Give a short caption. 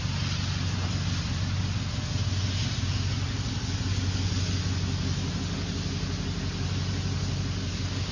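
2023 Ford Raptor R's supercharged 5.2-litre V8 idling, a low, steady exhaust note from its tailpipes.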